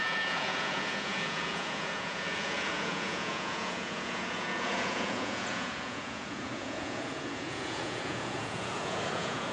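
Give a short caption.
Aircraft turbine engines running steadily, a constant whine with high tones.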